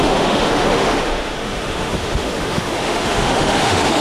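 Sea waves washing onto a pebble beach, with wind buffeting the microphone; it cuts off abruptly near the end.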